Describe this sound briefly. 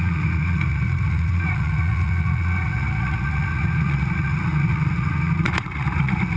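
BMW R1150GS Adventure sidecar rig's boxer twin engine running steadily while riding along.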